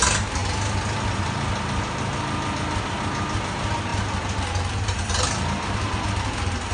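Massey Ferguson 65 tractor's gasoline engine running just after starting, its carburetor main jet drilled with an extra hole. The owner finds this makes no difference to the surge he has been chasing, which he takes for fuel starvation.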